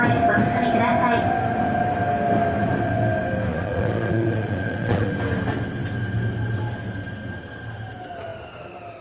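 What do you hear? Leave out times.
Electric commuter train running, heard from inside the rear cab.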